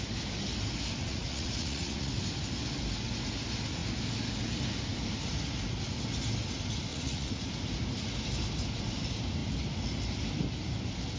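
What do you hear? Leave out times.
Long loaded freight train passing, double-headed by a Siemens Smartron and an EA 060 electric locomotive.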